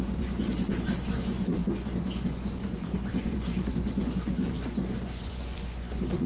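Steady low machine hum in the room, with soft irregular dabs and rustles of a cloth rag blotting wet chalk paint on a wooden tabletop; the firmest dabs come about one and a half seconds in.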